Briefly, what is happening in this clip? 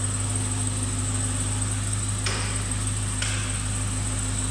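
Hellkota Dodge Dakota pickup's V8 engine running at a slow idle while it creeps up the ramps onto the lift, with a steady high whine over a loud low hum.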